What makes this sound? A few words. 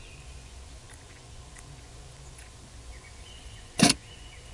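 fabric rustling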